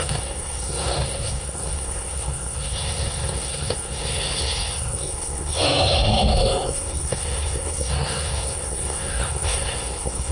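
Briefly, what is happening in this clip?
Handheld camera handling noise: scattered clicks and rustles over a steady high hiss and low hum.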